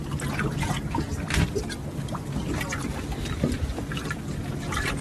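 Water lapping and splashing irregularly against a boat's hull, over a steady low rumble.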